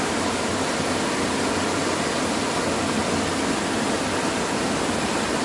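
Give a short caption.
Water pouring over a small concrete weir into a fast river current: a steady, unbroken rush.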